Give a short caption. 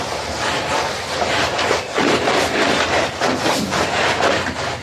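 Stiff-bristled push broom scrubbing a wet, soap-lathered rug in repeated back-and-forth strokes, the bristles rasping and swishing through the foam.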